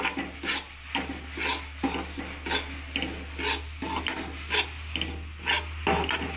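Metal spatula scraping and stirring wheat flour around a metal kadhai in short rasping strokes, about two a second, as the flour is roasted toward golden brown.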